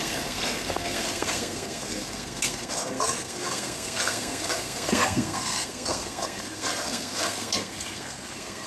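Spiced masala paste sizzling in a kadhai while a perforated steel spoon stirs and scrapes through it. Several sharp clinks of the spoon against the pan stand out, the loudest about five seconds in.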